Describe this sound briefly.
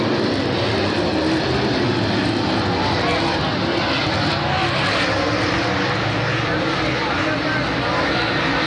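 Dirt late model race cars' V8 engines at racing speed, a continuous din of several engines with pitches rising and falling as they rev and pass.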